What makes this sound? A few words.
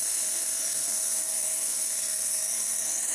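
lathe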